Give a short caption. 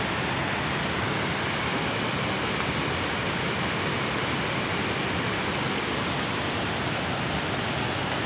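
Steady rushing roar of a river pouring over rocky rapids and low waterfalls, an even wash of water noise with no break.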